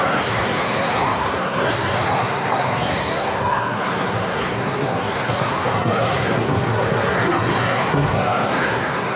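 A pack of electric RC off-road buggies racing together: many high-pitched motor whines rising and falling as the cars accelerate and brake, over a steady wash of tyre and drivetrain noise. Two sharp knocks stand out, about two seconds in and near the end.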